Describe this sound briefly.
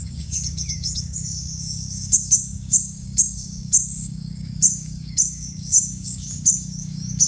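Sunbird calling.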